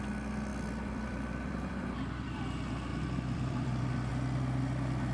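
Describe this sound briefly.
New Holland T7070's 6.7-litre NEF six-cylinder diesel, tuned for extra boost, running through an open exhaust pipe. It holds a steady engine speed.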